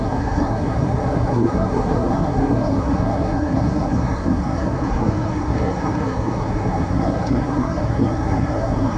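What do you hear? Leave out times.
Steady cabin noise of a Boeing 767 airliner in flight: the even drone of its jet engines and rushing air.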